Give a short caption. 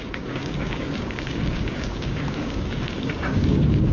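Steady rain falling and pattering on surfaces.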